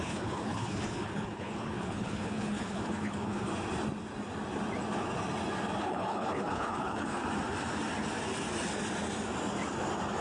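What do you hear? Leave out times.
Canadian Pacific oil train of loaded tank cars rolling past on the rails: a steady noise of steel wheels on track, with faint evenly spaced clicks.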